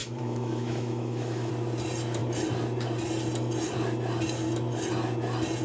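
Electric deli meat slicer: a click about a third of half a second in, then the motor and circular blade running with a steady hum. From about one and a half seconds in, repeated rasping strokes, a couple a second, as the dry-cured beef tenderloin is pushed through the blade and sliced thin.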